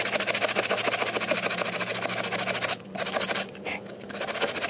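Hand tool scraping and rasping along the edge of cured fibreglass in rapid continuous strokes, trimming off the ragged edge. The scraping pauses briefly twice near the end.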